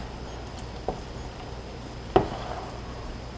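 A hand stirring and squeezing wet, sticky bread dough in a plastic bowl, with a few soft separate knocks and squelches; the loudest comes about two seconds in.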